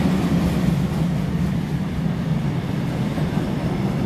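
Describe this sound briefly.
Freight train's high-sided wagons rolling past at speed, a steady loud rumble of wheels on rail with clickety-clack over the joints.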